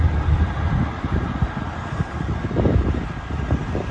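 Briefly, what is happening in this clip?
Engine of a 2020 Shelby GT500, a supercharged V8, running at low speed as the car is driven off the transporter.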